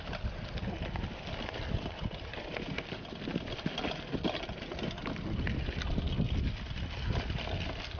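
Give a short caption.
Mountain bike ridden along a dirt trail: a steady rumble of wind on the microphone, with many small rattles and knocks from the bike over the bumps.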